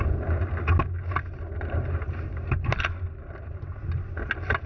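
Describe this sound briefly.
Wind buffeting the microphone of a camera mounted in a GP14 sailing dinghy, over water rushing along the hull, with a few sharp knocks from the boat.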